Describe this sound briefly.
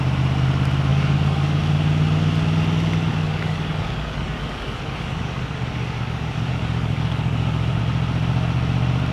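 Yamaha MT-10's crossplane inline-four, fitted with an Akrapovic exhaust, running at low revs in slow traffic. Its note rises and falls gently.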